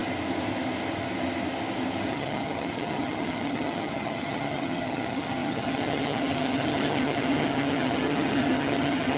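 A steady machine drone with a low hum, with a few faint clicks in the second half.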